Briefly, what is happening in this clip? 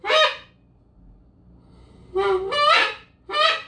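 Long wooden goose call blown in three short runs of honks. Many notes break upward from a low tone to a higher one, imitating a goose.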